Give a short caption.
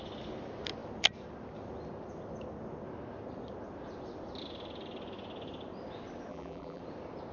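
Baitcasting reel being worked over a steady outdoor hiss.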